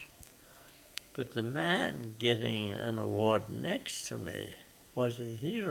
University of Kwa-ZuluNatal, CCS, South Africa - the late Dennis Brutus speaks truth to South African history...
the late Dennis Brutus, poet, activist, freedom fighter talks about the challenges of memory and history in South Africa. the recording was made in Dennis' office at the Centre for Civil Society where Dennis was active as Honorary Professor at the time. The recording was made in the context of the Durban Sings project and is also part of its collection.
listen to the entire interview with Dennis here: